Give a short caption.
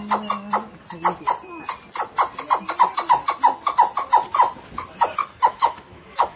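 Emperor tamarins calling.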